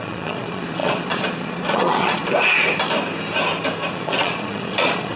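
Light clicks, scrapes and rattles of small parts being handled on the tipped-up snow thrower during carburetor removal, loudest about one and a half to two and a half seconds in, over a faint steady low hum.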